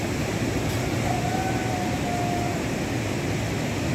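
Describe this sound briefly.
Steady rushing of the Teesta river in flood, fast, swollen water running past.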